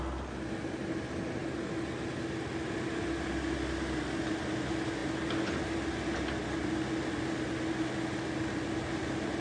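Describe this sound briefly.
Komatsu PC78US mini excavator's diesel engine running steadily with a constant droning tone while the bucket digs a trench in gravel and clay.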